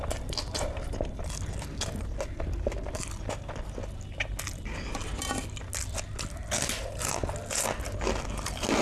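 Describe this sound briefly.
Close-miked eating: chewing and crunchy bites, with many small mouth clicks and the squish of a hand mixing rice on a steel plate.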